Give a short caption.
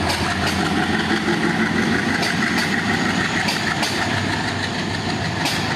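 A pair of ALCo diesel locomotives working under power as they haul a passenger train past.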